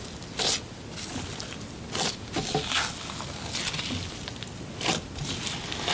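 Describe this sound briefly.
Cloud cream slime packed with crumpled silver foil sheets being kneaded and pressed by hand: soft foil crinkling and slime squishing, broken by scattered sharp crackles at irregular moments.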